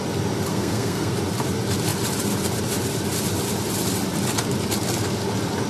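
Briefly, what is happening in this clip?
Steady low background hum with hiss, even in level throughout.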